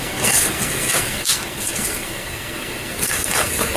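A few faint short clicks and scrapes of a glass 3D-printer build plate being handled while fingers pick at a black ABS print stuck to it.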